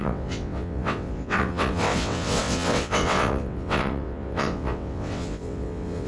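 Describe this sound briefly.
Kitchen clatter from making breakfast.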